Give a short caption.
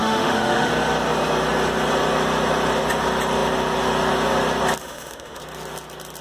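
Hitachi EX270LC-5 excavator's diesel engine running steadily.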